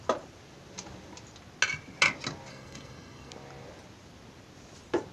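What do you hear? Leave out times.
Kitchen utensils and containers being handled: a handful of short clicks and knocks at uneven intervals.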